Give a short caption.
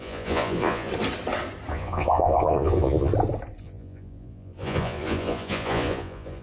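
Brita filter cartridge being pressed and moved under water in a filled filter jug, water sloshing and air bubbles gurgling out of the cartridge. It comes in two bouts.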